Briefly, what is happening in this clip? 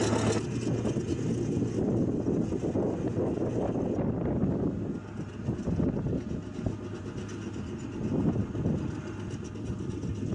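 Heavy diesel engines of field-drainage machinery running steadily: a tracked drain-laying machine and a tractor working in the field.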